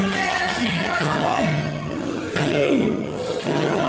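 Voices shouting and calling out around a wrestling ring, with one sharp slam on the ring mat about two and a half seconds in.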